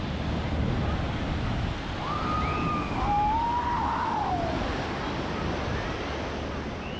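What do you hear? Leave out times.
Surf breaking and washing in below a pier, with wind buffeting the microphone.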